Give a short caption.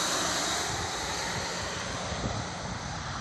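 Twin-engine business jet on landing approach passing low overhead.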